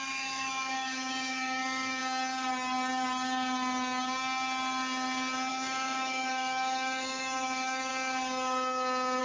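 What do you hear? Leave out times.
Oscillating multi-tool running at a steady pitch, its blade cutting into the epoxy-coated cedar strip and fiberglass at the base of a kayak's cockpit coaming: a loud, unbroken buzzing whine.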